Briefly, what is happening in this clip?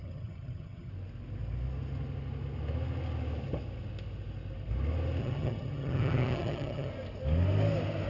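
Off-road competition 4x4 ute's engine revving in repeated bursts, its pitch rising and falling, growing louder as the truck approaches through the gully. A few sharp knocks and clatters from the truck working over the rough ground.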